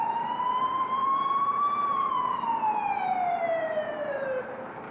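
Emergency vehicle siren wailing: a slow rise in pitch for about two seconds, then a slow fall, cutting off suddenly near the end, over a steady street hiss.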